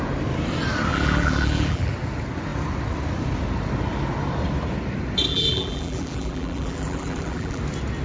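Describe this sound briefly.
Road traffic on a city avenue: a steady rumble of cars going by.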